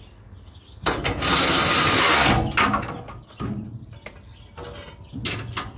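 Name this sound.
power tool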